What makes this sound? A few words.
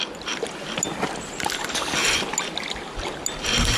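fishing reel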